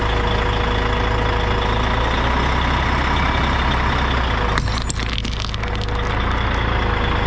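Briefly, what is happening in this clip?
A 7-ton truck's engine running steadily close by while its tyre rolls over Christmas ornaments.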